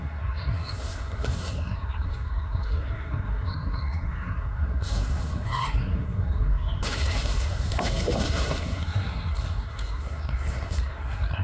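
Outdoor lakeside background: a steady low rumble with a few faint bird chirps, and brief rustling near the middle.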